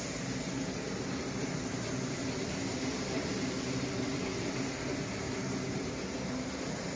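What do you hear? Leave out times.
Brush-screw potato washing and peeling machine running steadily, a continuous motor hum mixed with the hiss of its water spray.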